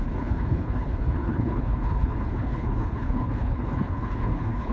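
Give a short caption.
A 2012 Nissan Sentra 2.0 heard from inside the cabin as it accelerates from about 40 to 65 mph: steady road and engine rumble, with a faint whine that rises slowly in pitch.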